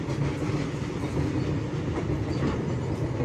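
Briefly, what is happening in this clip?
Freight train of BOXNHL covered wagons rolling past, the wheels clattering over the rail joints in a steady clickety-clack.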